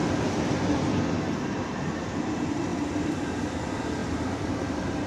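CFL class 3000 electric locomotive (No. 3004) rolling slowly past at close range, with a loud, steady running noise and a steady hum under it.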